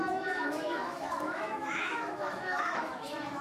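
A group of young children talking and calling out at once, a steady overlapping chatter of small voices.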